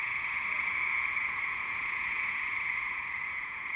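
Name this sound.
cicada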